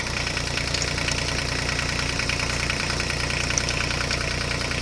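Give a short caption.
Tractor engine sound idling steadily.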